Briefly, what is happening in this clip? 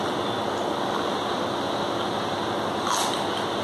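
Steady background hiss while a man eats by hand from a plate.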